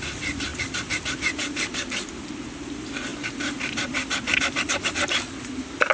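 A knife sawing into raw pig leg skin in two runs of quick, repeated strokes, several a second, followed by one sharp loud knock near the end.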